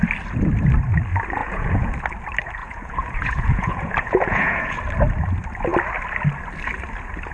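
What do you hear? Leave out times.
Muffled sloshing and surging of water around a submerged camera, with irregular swells and soft knocks.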